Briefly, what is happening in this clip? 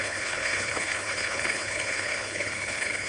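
Electric burr coffee grinder, set to 2.5, grinding coffee beans into its catch cup.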